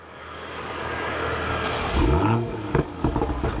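Toyota GR Supra Mk5's turbocharged straight-six engine running, revved up and back down about two seconds in, followed by a quick blip of the throttle.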